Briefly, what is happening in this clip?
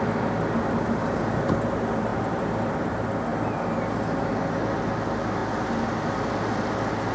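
Steady road traffic noise with a low hum running under it.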